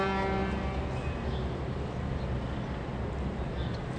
Liuqiu Township, Taiwan - Near the harbor
Near the harbor, In the square in front of the temple, Cruises and Yachts, Whistle sound
Zoom H2n MS +XY
Pingtung County, Taiwan, 1 November, 09:03